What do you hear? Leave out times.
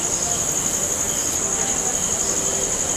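Crickets trilling steadily in a high band over the faint sizzle of a jhuri nest frying in oil in a kadai.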